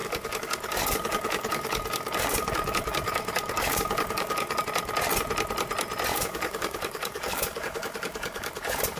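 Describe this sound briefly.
1920s Goold, Shapley and Muir 1.5 hp Cub hit-and-miss single-cylinder stationary engine running on its first start after sitting for decades, not yet set up to run properly. It keeps up a fast mechanical clatter.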